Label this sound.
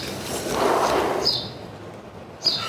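bird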